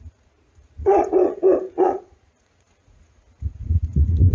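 A dog barking four times in quick succession about a second in. Near the end a low rumble starts.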